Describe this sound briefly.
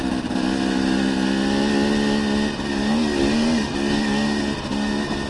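Dirt bike engine pulling along a trail under the rider's throttle.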